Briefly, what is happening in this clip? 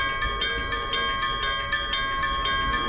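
Electric-bell (denshō) level crossing bell ringing with a rapid, even strike and a ringing tone, sounding its warning for an approaching train.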